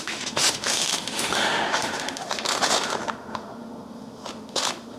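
Plastic packaging crinkling and crackling in the hands as small glossy black zip bags of components are handled. The crinkling is dense for the first three seconds, goes quieter, then comes back in a few sharp crackles near the end.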